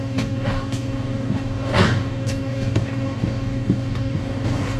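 A steady low machine hum, with scattered light knocks and rustles and one louder scrape about two seconds in.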